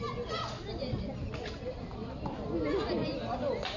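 Young voices of girls' field hockey players and onlookers calling out and chattering, with no clear words. A few sharp clicks come in between.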